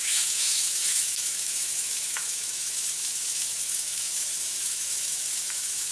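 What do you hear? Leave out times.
Masala-coated prawns frying in hot oil on a flat cast-iron griddle.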